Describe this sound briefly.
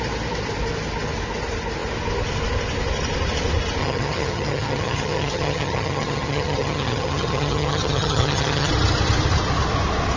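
British Rail Class 33 diesel locomotive's eight-cylinder Sulzer engine running with a steady drone as the locomotive hauls its coaches slowly past.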